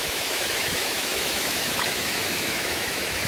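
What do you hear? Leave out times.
Steady rushing outdoor noise of wind on the microphone.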